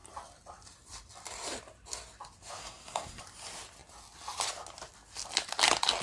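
Snap-off craft knife slitting open a parcel's wrapping with soft scratching, then the paper and plastic wrapping crinkling and tearing as it is pulled open, louder about five and a half seconds in.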